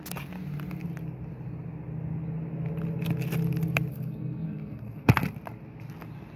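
A low engine-like hum that swells to its loudest about two and a half to three and a half seconds in and then eases. A single sharp knock comes about five seconds in, the loudest sound, with faint scattered clicks around it.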